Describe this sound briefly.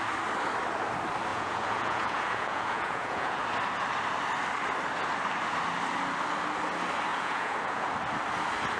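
Dense expressway traffic: a steady, even noise of many cars and trucks passing on a multi-lane highway, tyres and engines blending together.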